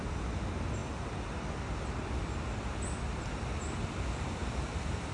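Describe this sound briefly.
Steady outdoor background noise with a low wind rumble on the microphone, and a few faint, very short high chirps scattered through it.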